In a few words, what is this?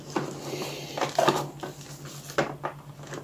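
plastic packaging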